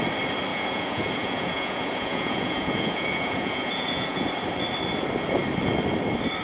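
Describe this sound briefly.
Great Orme Tramway's cable-hauled tramcar running towards the station on its rails, with a steady rumble and a few knocks from the wheels on the track. A thin steady whine runs under it, which fits the haulage cable running over the pulleys between the rails.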